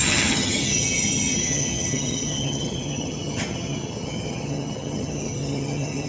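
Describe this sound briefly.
Intercity passenger train rolling slowly along the platform, its steel wheels squealing steadily over a loud rumble.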